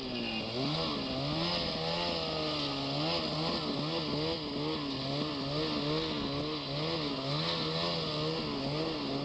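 Ski-Doo Summit X snowmobile's two-stroke engine running under constantly changing throttle, its pitch rising and falling over and over, with a steady hiss over it.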